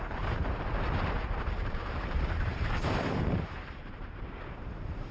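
Rushing wind buffeting a skydiver's camera microphone in freefall, a loud, gusty roar that eases a little a few seconds in.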